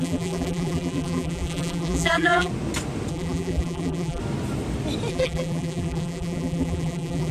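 Steady cabin noise of a jet airliner in cruise flight. A young child's voice is heard briefly about two seconds in, with fainter sounds from it around the middle.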